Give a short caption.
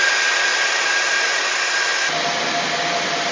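A cordless circulator stand fan with a BLDC motor running, a steady rush of air with faint whining tones.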